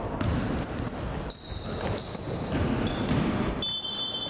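Basketball game play in a reverberant gym: the ball bouncing on the hardwood court and sneakers squeaking in short high chirps, with a longer squeak near the end.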